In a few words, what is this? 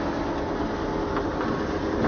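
wheelchair lift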